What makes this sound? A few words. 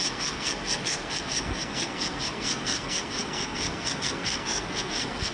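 cricket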